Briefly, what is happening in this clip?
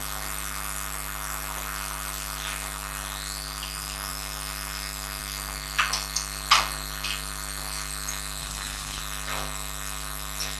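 Steady electrical mains hum in the audio feed of a clip-on microphone.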